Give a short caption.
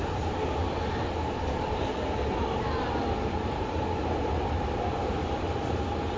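Xiamen Metro Line 3 train running at steady speed, heard inside the passenger car.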